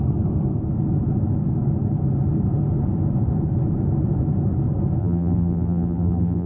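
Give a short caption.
Steady cabin noise inside a Boeing 747-8i in flight: a continuous rush of airflow with the even drone of its four engines underneath.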